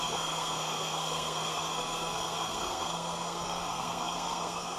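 Drill press running steadily at a lowered speed with a steady hum, its Walter high-speed-steel split-point twist bit cutting through a thick stainless steel plate.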